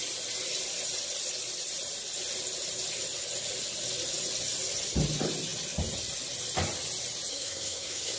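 Water streaming steadily from an LED shower panel's outlets, a constant hiss, with a few soft knocks around the middle.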